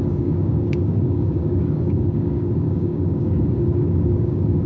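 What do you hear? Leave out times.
Steady drone inside the cabin of an Airbus A321-200 in flight: jet engine and airflow noise, deep and even.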